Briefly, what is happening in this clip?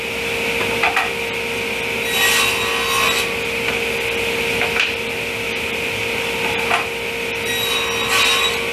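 Laguna table saw running with a steady hum, its blade making several short passes that cut dado grooves in pine drawer pieces.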